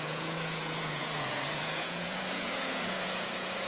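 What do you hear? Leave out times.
John Deere Super Farm class pulling tractor's turbocharged diesel engine running at full throttle under load with a steady, even tone.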